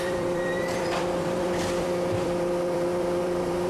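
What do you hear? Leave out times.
Original-build PATCO rapid-transit train pulling into the station.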